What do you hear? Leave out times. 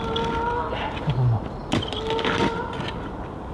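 A hand mattock chopping into the soil.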